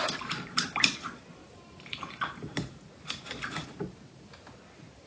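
Paintbrush swished and tapped in a plastic cup of rinse water: a run of small splashes and clicks for about four seconds, then it stops.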